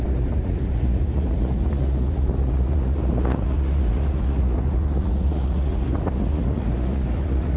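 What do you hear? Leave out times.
Wind buffeting the microphone on the open deck of a car ferry underway, over the ship's low rumble. After a sudden cut, the steady low drone of the ferry's engines heard inside a passenger cabin, with a few light handling clicks.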